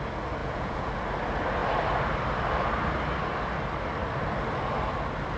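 Steady traffic noise from vehicles idling and creeping in a city traffic jam, heard from inside a car.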